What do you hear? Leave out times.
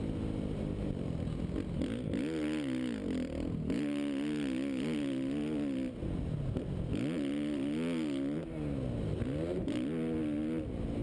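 Onboard sound of a 2013 Suzuki RM-Z450's single-cylinder four-stroke motocross engine under hard riding. The engine revs up and drops off over and over as the throttle is opened and shut between corners and jumps.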